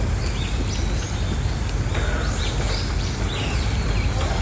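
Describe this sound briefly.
Outdoor ambience.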